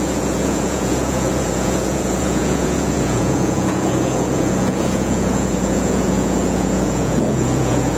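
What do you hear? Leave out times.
Fishing boat's engine and deck machinery running steadily: a constant drone with a thin, high whine over it.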